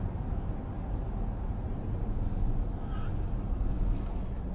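Steady low rumble of road and engine noise from a car driving on a freeway, heard inside the cabin, with a faint brief high tone about three seconds in.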